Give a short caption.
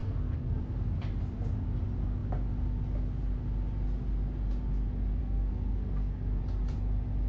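Airport Rail Link train heard from inside the carriage while running: a steady low rumble with a constant hum and occasional faint clicks.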